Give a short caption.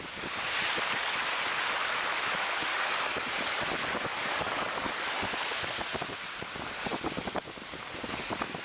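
Car driving through shallow water flowing over a gravel road, heard from inside the cabin: a steady rush of splashing water and tyre noise.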